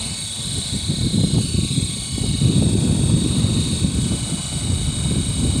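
Radio-controlled model helicopter lifting off the ground at a 1200 rpm head speed: its rotor blades beat the air in a steady fluttering rumble under a steady high whine from the motor and gears.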